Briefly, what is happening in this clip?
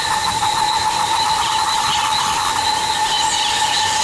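A steady insect drone.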